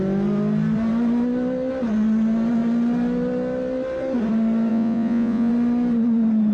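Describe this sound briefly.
Race car engine heard from inside the cockpit, revving up and down as the driver works through the gears with a sequential shifter. The pitch climbs, breaks at each shift, and falls away under braking.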